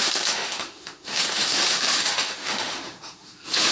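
Plastic packet crinkling and rustling as it is squeezed and shaken to tip grated cheese into a saucepan, in crackly stretches with short pauses about a second in and near three seconds.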